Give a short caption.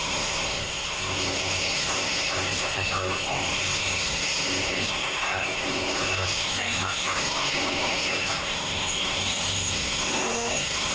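Operating-room background.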